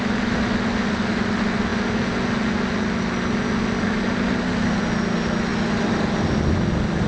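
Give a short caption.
DJI F450 quadcopter's four electric motors and propellers whining steadily, heard from the onboard camera, their pitch wavering with throttle changes.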